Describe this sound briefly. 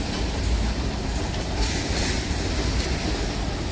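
Freight cars of a long mixed freight train (boxcars, covered hoppers and tank cars) rolling steadily past, their steel wheels giving a continuous low rumble on the rails with occasional clanks.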